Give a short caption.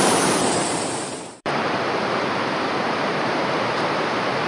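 Rushing river rapids: a steady hiss of white water.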